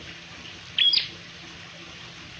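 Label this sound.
songbird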